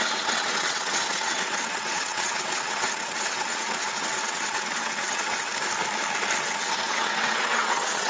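A motorised Corona hand grain mill, driven by an old cordless drill motor running off a 12 V supply in low gear, running steadily with a loud, continuous metallic rattle and clatter as it grinds.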